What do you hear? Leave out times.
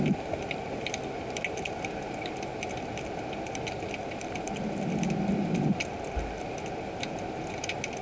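Underwater ambience over a rocky seabed: a steady scatter of sharp crackling clicks, typical of snapping shrimp.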